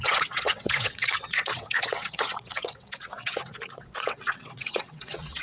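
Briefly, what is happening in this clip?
Two German Shepherd puppies lapping and chewing milk-soaked food from a metal bowl, a rapid run of wet lapping clicks.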